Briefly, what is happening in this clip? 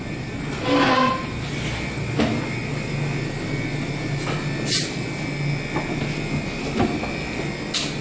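Convenience-store room tone.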